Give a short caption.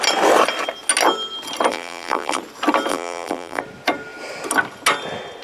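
Irregular small metallic clicks and clinks as the bolt and retainer of a go-kart torque converter's driver pulley are handled and set in place against the pulley.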